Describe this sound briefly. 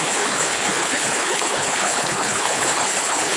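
Steady, even rushing noise like running water.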